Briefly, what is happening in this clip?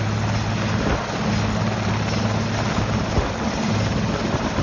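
Sikorsky VH-3D Sea King helicopter hovering low on its landing approach: a loud, steady rotor and engine noise with a high steady whine over it.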